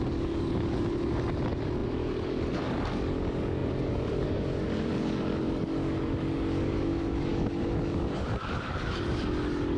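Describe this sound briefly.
Racing kart engine heard onboard at speed.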